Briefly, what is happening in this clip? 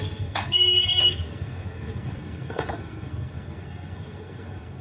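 Hammer blows, metal on metal, against a scooter's rear clutch assembly being knocked apart.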